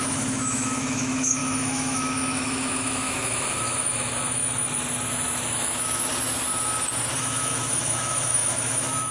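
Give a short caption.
Pierce fire engine reversing: its diesel engine runs steadily while the back-up alarm beeps over and over.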